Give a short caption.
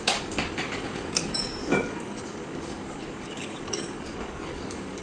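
Scattered steel-on-steel clinks and knocks from a homemade flat-bar bender as the steel flat bar is levered around the welded pin with a pipe handle and the lever is reset.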